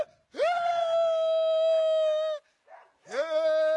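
A boy's voice holding two long, steady high notes in a sung wail. The first lasts about two seconds, and the second, lower one starts about three seconds in.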